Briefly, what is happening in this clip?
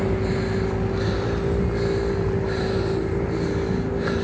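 Motorboat engine running steadily at a constant pitch.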